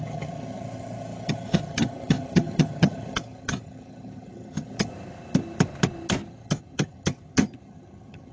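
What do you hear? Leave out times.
Hammer striking nails into wood and vinyl trim: scattered single knocks.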